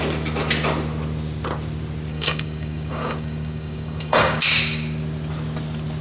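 Metal handling noises at the steering rack: a few light clicks and taps, then two sharp metallic clinks about four seconds in, the second ringing briefly, over a steady low hum.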